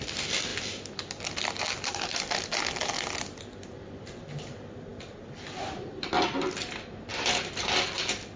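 Loose plastic LEGO pieces clicking and rattling against each other and the wooden tabletop as hands rummage through a pile, with some crinkling of a clear plastic parts bag. A dense run of clicks for about four seconds, a pause, then two shorter bursts near the end.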